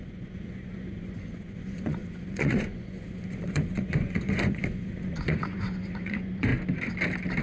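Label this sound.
knocking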